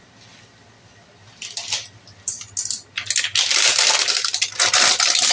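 Crinkling and rustling of a plastic packet being handled, starting about one and a half seconds in and growing louder and denser.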